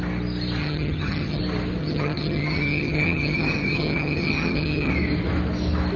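Horse cantering on soft arena sand, its hoofbeats faint soft thuds over a steady hum. About halfway through, a run of about six short, high, repeated chirps lasts about three seconds.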